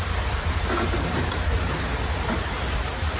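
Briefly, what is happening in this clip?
Car seat harness straps and buckle being handled inside a car, with a few faint clicks, over a steady low outdoor rumble.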